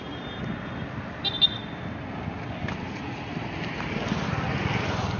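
Street traffic noise with wind buffeting the microphone, swelling as a vehicle passes near the end, with a brief high-pitched sound about a second in.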